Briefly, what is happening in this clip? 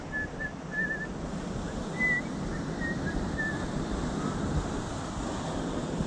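Waves washing over a rocky shore as a steady rush.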